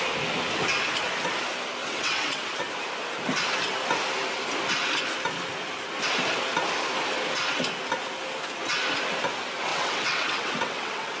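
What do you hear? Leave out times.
Fish-processing line machinery running on a fishing vessel: conveyors and cutting machines giving a steady mechanical noise with frequent clattering of metal.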